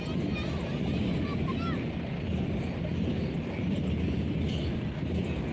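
Steady low engine rumble of the flower-decorated float vehicle as it moves slowly along, with a crowd's voices mixed in.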